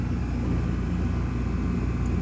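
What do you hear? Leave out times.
Steady mechanical hum of rooftop air-conditioning condensing units running, their fans and compressors giving a constant low drone with several steady tones, broken by a few light knocks.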